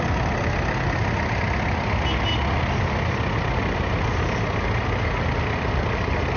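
Vintage farm tractors driving slowly past one after another, their engines running steadily at low revs.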